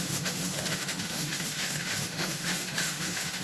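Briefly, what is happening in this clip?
Tap water running steadily into a plastic colander and basin of grasshoppers as hands rinse and stir them, the water splashing on the plastic.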